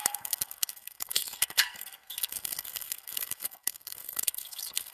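Stiff clear plastic clamshell packaging crackling and crinkling as it is handled and cut open with scissors, a dense run of irregular clicks with one louder snap about one and a half seconds in.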